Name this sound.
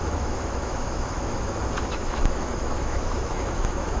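airbrush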